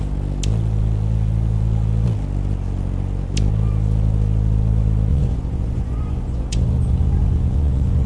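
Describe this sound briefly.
Anna's hummingbird's wings humming as it hovers.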